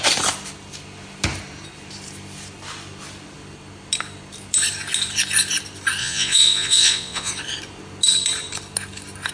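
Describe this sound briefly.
Metal teaspoon clinking and scraping against a small ceramic ramekin as ground spices are spooned in and stirred together.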